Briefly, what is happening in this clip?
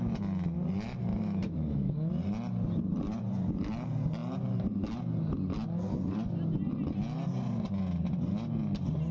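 Modified car engines revved hard again and again, the pitch rising and falling, with rapid crackling and popping from the exhausts. Flames from the tailpipes show unburnt fuel igniting in the exhaust.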